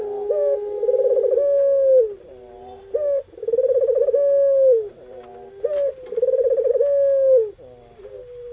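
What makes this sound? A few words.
dove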